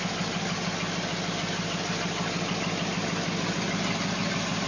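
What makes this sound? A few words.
truck engine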